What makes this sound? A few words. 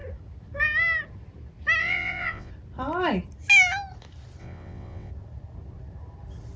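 cat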